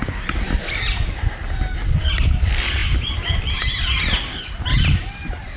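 Small birds chirping, a cluster of short rising and falling calls in the middle, over a low rumble, with a few sharp clicks.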